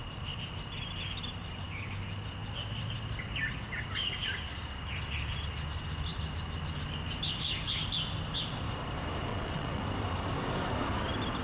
National Chi Nan University, Taiwan - Bird calls
Bird calls
Zoom H2n MS+XY